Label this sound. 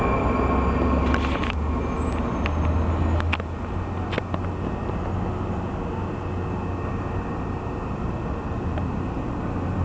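metro train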